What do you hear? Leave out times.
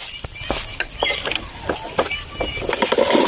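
Scattered small clicks, taps and rustles of vegetables being prepared by hand, with a knife peeling onions and a plastic vegetable chopper being handled.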